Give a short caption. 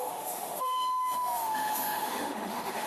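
WAP-7 electric locomotive sounding its shrill horn as it storms past at speed.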